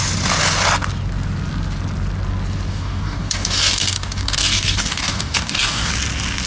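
Fire in a burning pile of safety matches crackling, with sharp irregular crackles from about three seconds in over a steady low rumble.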